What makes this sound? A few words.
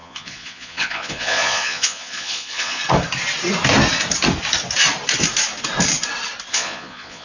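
slipper slap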